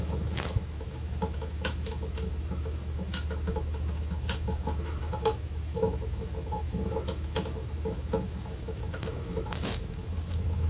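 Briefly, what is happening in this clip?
A mouse chewing and scratching at a cardboard tube from inside.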